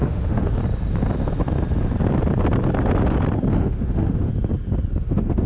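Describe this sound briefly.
Heavy wind buffeting on the microphone of a moving motorcycle, with the bike's engine running underneath as it slows down.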